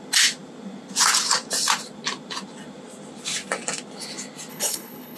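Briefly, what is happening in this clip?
Handling noises while unboxing: a series of short rustles and clicks.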